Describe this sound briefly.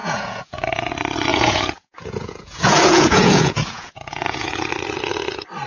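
Jaguar calling: a long string of short, rough roars and grunts, broken again and again by sudden short silences where the recording has been cut together.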